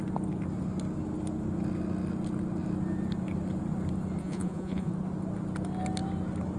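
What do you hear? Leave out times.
Cats chewing and lapping wet cat food from plastic trays: scattered small wet clicks and ticks. Beneath them runs a steady low mechanical hum, which is the loudest sound.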